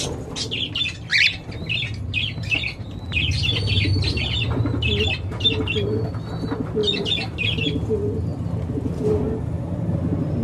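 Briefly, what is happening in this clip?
Small parrots, Fischer's lovebirds and a cockatiel, giving many quick, high chirps mixed with short clicks.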